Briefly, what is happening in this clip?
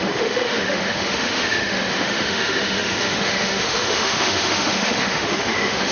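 Double-stack container well cars of an intermodal freight train rolling past: a steady rumble and clatter of steel wheels on the rails, with thin high wheel squeals now and then.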